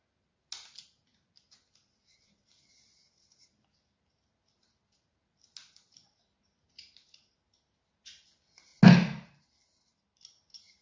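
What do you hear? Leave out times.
Small palm gouge cutting into the wood of a branch: short, scattered slicing strokes.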